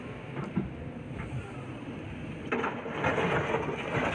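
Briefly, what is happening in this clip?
Sany crawler excavator's diesel engine running steadily while its bucket dumps loads of broken quarry rock into a dump truck's body: long spells of rocks clattering and rumbling into the bed.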